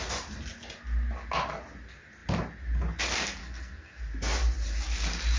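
Clear plastic wrapping rustling and crinkling and a cardboard box being handled, in several short irregular bursts.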